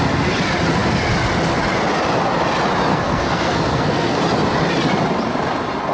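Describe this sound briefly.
A passenger train passing close at speed.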